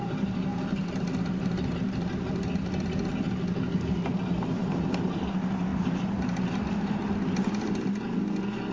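A steady, even motor hum.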